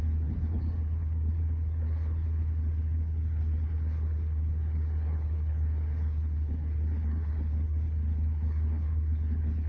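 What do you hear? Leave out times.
Inside a moving car's cabin: a loud, steady low rumble of engine and tyre noise while cruising along a highway.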